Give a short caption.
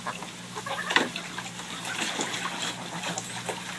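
Domestic geese calling with scattered soft honks, mixed with intermittent splashing as a goose bathes in a small tub pond.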